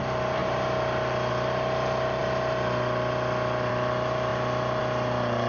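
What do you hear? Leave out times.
Bucyrus Erie 20-H excavator's Detroit Diesel 4-71 two-stroke diesel running steadily under working load. Its pitch sags briefly a few times as it digs and swings.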